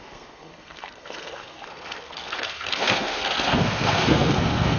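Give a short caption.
A black dog splashing into a lake and swimming out.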